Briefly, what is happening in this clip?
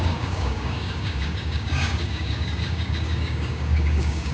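Low steady rumble of a vehicle engine idling, heard from inside a pickup truck's cab.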